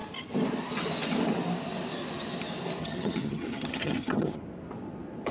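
Small stainless-steel hardware, bolts and washers, clinking and rattling as it is handled and fitted, with several sharp knocks, the loudest a little past the middle and once more near the end.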